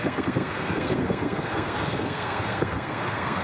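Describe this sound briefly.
Steady road traffic noise.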